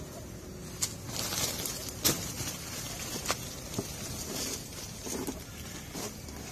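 A woven plastic feed sack rustling as it is grabbed and hauled up, with a few sharp clicks and crackles scattered through.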